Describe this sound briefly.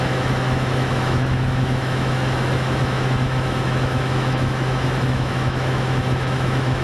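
Finwing Sabre model plane's pusher motor and propeller running at a steady throughput, with a strong low propeller hum and a rush of air over the onboard microphone. The pitch briefly dips a couple of times, as the throttle eases off.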